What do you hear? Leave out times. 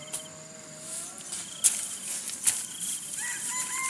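An insect chirping steadily.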